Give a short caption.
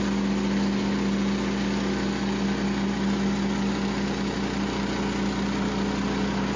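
Sawmill engine running steadily.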